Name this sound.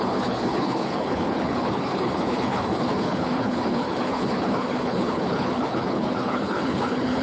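freight train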